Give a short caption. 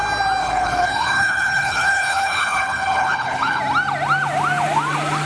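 Several fire engine sirens sounding together.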